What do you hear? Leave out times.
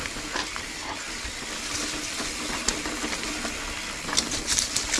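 Transition full-suspension mountain bike descending a leaf-covered dirt and rock singletrack: tyres rolling and crunching over the ground, the bike rattling over bumps, and wind rumbling on the microphone.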